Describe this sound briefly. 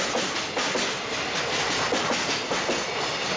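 Container flat wagons of a freight train rolling past, their wheels clattering rapidly over rail joints and the points of a junction.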